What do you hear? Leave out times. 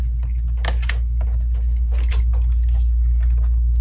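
Scattered light clicks and taps of small tools, screws and parts being handled on an opened aluminium MacBook during disassembly, over a steady low hum.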